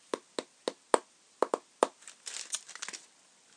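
Plastic felt-tip markers clicking and knocking against each other as they are picked through, about seven sharp clicks over two seconds, then a brief rustle.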